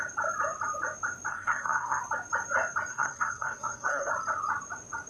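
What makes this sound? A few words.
animal calls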